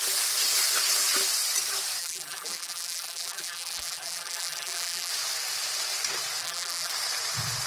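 Ground spice paste, with onions and green chillies, sizzling steadily in hot oil in a pan as it is stirred and fried down (bhuna) for a mutton curry. A couple of sharp clicks come from the utensil against the pan.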